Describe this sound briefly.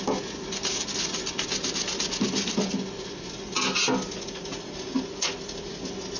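Thin stream of water running from a drinking-water filter faucet into a stainless steel sink as the filter's tank drains. A few sharp clicks of small metal faucet parts are heard.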